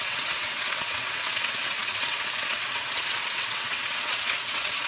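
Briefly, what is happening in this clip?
Chicken breast fillets frying in a non-stick pan, a steady sizzling hiss with small crackles.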